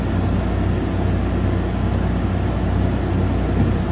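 Steady room noise: an even hiss over a low hum from a ceiling fan running.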